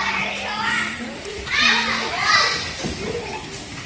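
Young children playing and calling out in an indoor soft play area, their high-pitched voices overlapping over a steady low hum.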